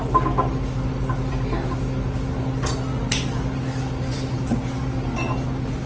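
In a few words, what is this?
dishes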